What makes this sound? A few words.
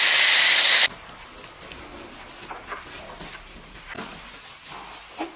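power drill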